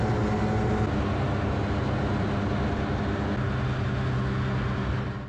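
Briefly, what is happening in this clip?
Snowmobile engine running steadily under way, heard from on board as a constant drone over a rush of noise.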